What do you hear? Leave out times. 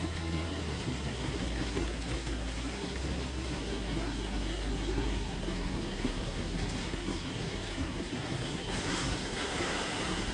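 Heavy diesel dump trucks running and manoeuvring, their deep engine note stepping up and down in pitch, over a steady rattling clatter.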